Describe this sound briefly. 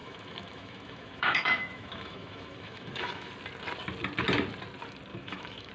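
A silicone spatula scrapes and knocks against the sides of a metal pressure cooker pot as a thick mashed-cauliflower masala is stirred, in a scatter of short sharp scrapes. Under it the mixture fries in oil with a steady low sizzle.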